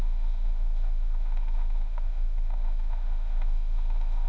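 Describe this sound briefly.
Fishing boat's engine running steadily, a loud low drone.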